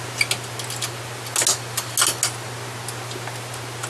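Metal stitch-transfer tool and latch needles clicking on a knitting machine's needle bed as stitches are moved from needle to needle: a few light clicks, the loudest a quick pair about one and a half seconds in and another pair about two seconds in, over a faint steady hum.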